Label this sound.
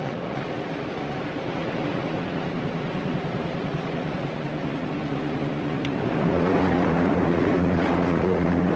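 aircraft engine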